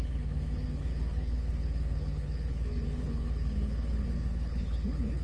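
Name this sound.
car engine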